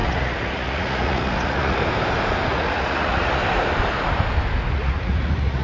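Ocean surf washing onto a sandy beach, with wind buffeting the microphone as a steady low rumble.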